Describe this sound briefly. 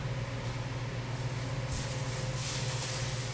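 Sofa parts and cardboard packaging being handled: a few scattered knocks and thumps, with stretches of rustling, over a steady low hum.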